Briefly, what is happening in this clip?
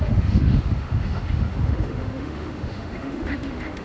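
Pigeons cooing in low, rolling coos.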